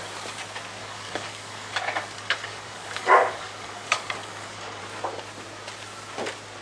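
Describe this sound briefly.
Footsteps on cobblestones: irregular short knocks and scuffs.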